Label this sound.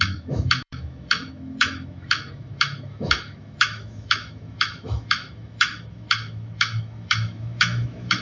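ticking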